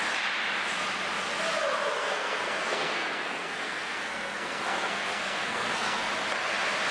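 Steady rushing noise of an indoor ice rink, over a faint low steady hum.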